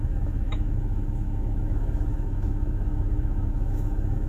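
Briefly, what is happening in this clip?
2015 Chevrolet Impala's engine idling, a steady low rumble.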